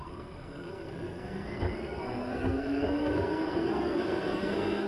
Sound effects > Vehicles
Tram00053854TramDeparting
Tram departing from a nearby stop. Recorded during the winter in an urban environment. Recorded at Tampere, Hervanta. The recording was done using the Rode VideoMic.
vehicle, field-recording, tramway, transportation, tram, winter, city